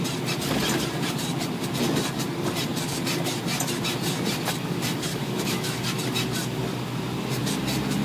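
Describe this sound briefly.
Isuzu NPR 4WD truck driving over a rough dirt track: the engine runs steadily under constant rattling and clattering.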